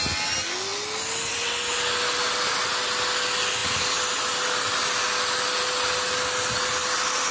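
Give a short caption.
Bosch GWS 600 angle grinder cutting through rusty steel pipe: a harsh grinding rush with the motor's whine pulled down under load.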